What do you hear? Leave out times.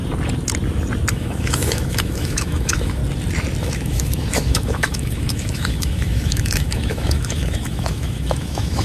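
Eating sounds from boiled pig's head meat being bitten, chewed and pulled apart by hand: many short sharp clicks and smacks.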